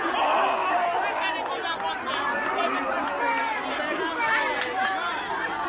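A packed crowd of young people shouting and talking over one another in a loud, continuous babble of many voices.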